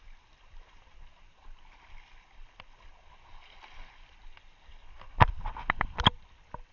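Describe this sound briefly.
Steady wash of wind and choppy sea water.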